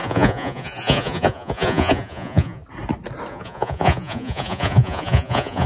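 Cardboard trading-card hanger box being pried and torn open by hand: irregular crackling, tearing and scraping of the paperboard flap on a box that is tough to get into.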